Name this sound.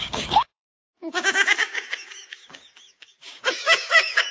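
laughter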